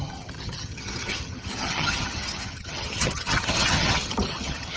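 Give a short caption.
Clear plastic packaging bag crinkling and rustling in irregular bursts as it is pulled off a pipeline inspection camera reel.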